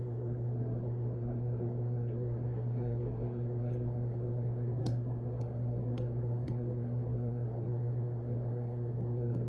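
Steady low hum under faint room noise, with a few soft clicks; no singing.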